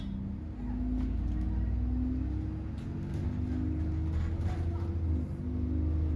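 Diesel engine of a 2006 Alexander Dennis Trident 2 / Enviro 400 double-decker bus, heard from inside the lower deck as the bus drives and accelerates. The engine note rises and falls, with short dips about half a second in and near the end.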